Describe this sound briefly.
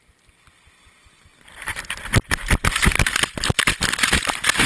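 Handling noise from a GoPro Hero2 strapped to a dog's chest harness: loud, irregular rubbing and knocking as the camera brushes the dog's fur and keeps bumping his chin while he moves.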